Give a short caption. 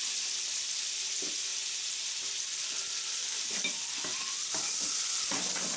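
Hash brown patties of grated potato and onion frying in melted butter in a non-stick frying pan: a steady, dense sizzle.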